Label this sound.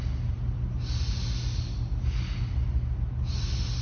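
breathing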